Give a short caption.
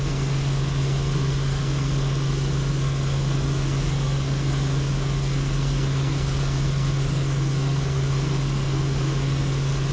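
Helicopter in flight, heard from on board: a loud, steady drone with a strong low hum and a few fainter higher tones that do not change.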